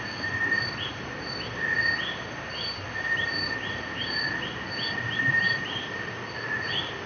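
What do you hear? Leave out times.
Nocturnal insect chorus, crickets among them, layering several calls.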